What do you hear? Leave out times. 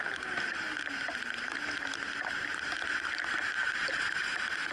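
Heavy rain pouring onto a flooded road, a steady dense patter of drops, with traffic passing through the water.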